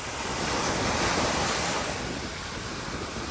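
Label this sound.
ocean waves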